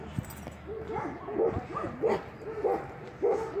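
A dog barking repeatedly, short barks coming about every half second or so from about a second in.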